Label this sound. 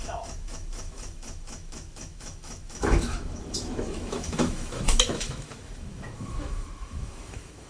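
elevator door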